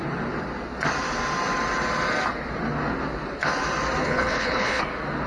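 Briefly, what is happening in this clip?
Carpet extraction wand worked in repeated strokes over a steady vacuum-motor drone.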